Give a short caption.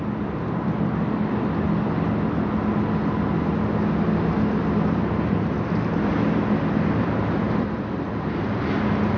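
Great Lakes bulk carrier passing close by: a steady low engine hum over the rush of water along its hull.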